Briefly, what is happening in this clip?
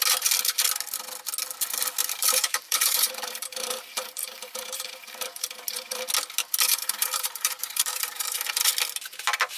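Brush scrubbing rust off a steel Hi-Lift jack part during rust removal: quick, irregular scratching strokes with many small ticks and clicks.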